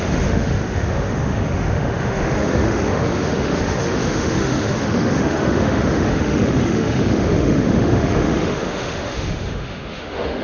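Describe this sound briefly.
Surf breaking and washing up a sand beach, with wind buffeting the microphone.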